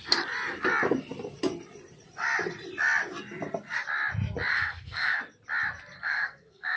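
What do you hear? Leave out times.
Crows cawing.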